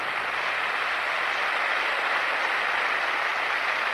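A large audience applauding, a steady, even clapping.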